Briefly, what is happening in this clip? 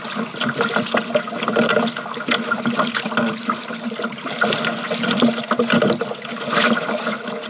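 Water splashing and lapping against a kayak's bow as it is paddled through choppy water, with frequent irregular louder splashes.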